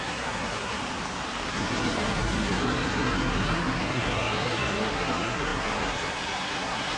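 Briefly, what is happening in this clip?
Surf washing onto the shore with wind buffeting the microphone in low gusts.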